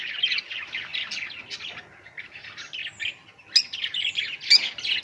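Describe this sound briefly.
Several caged rosy-faced lovebirds chirping and chattering: rapid, overlapping high-pitched chirps that run almost without a break.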